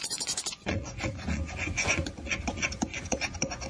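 Metal spatula scraping pressed makeup powder out of a compact's metal pan, a run of rough scratching and rubbing strokes with small clicks, growing denser after about a second.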